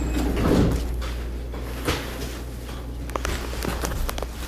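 Metro train's sliding passenger doors closing with a thump about a second in, over the steady low hum of the train car; a few light clicks follow.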